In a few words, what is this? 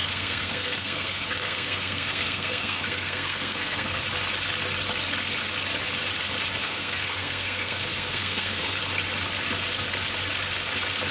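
frying fish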